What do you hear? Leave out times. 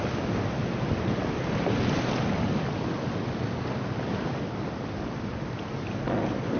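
Sea waves washing and wind blowing around a small rubber dinghy on open water.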